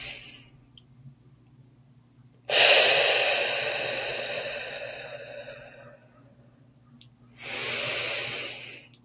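A woman taking slow, deep breaths close to a microphone, as a guided breathing exercise. One breath ends about half a second in, a longer and louder one starts about two and a half seconds in and fades away over about three seconds, and another comes about seven and a half seconds in.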